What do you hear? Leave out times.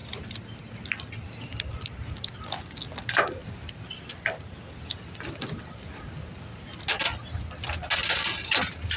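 Seeds rattling, clicking and crunching as a small flock of American goldfinches peck and rummage through a tray of mixed seed close to the microphone, in irregular bursts.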